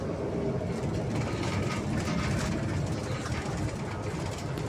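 Cabin ride noise of a moving BKM 321 trolleybus: a steady low rumble of tyres and body, with a spell of rattling and clatter about two seconds in.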